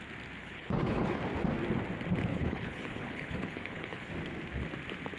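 Heavy typhoon rain pouring steadily, with a sudden loud low rumble about half a second in that fades away over the next two seconds.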